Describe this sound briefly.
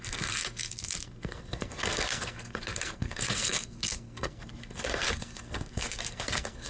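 Foil-wrapped trading card packs crinkling and small cardboard pack boxes rustling as the packs are slid out and handled, in irregular bursts.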